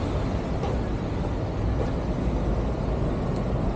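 Steady low rumble of street traffic and running buses.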